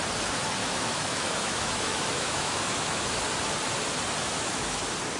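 Muddy water gushing out of a concrete sluice outlet and pouring into the channel below: a loud, steady rush of water.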